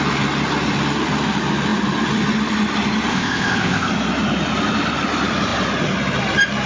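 Swaraj 843 XM tractor's three-cylinder diesel engine running steadily under heavy load as it pulls a loaded sand trolley through shallow water and wet sand, with water splashing from the churning wheels.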